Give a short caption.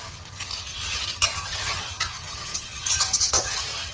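Utensil clattering and scraping against cookware in a run of short, irregular strokes.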